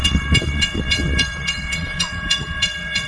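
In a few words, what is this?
crossing bell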